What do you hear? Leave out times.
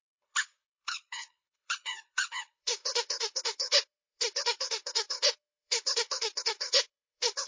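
Squeaky dog toy being squeezed.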